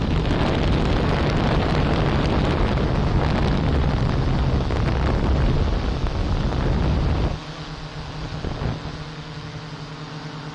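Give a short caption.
Camera drone's propellers and motors humming steadily at a fixed pitch.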